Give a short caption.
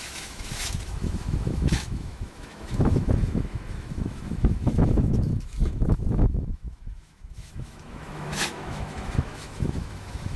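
Husk of a roasted ear of corn being peeled back by hand: dry husk rustling and tearing, with several sharp crackles spread through the clip.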